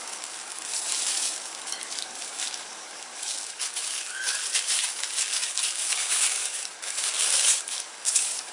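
Plastic cling film crinkling and rustling in irregular swells as hands wrap and roll soft cookie dough in it, with a few light clicks near the end.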